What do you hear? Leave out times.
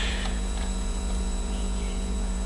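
Steady electrical mains hum on the recording.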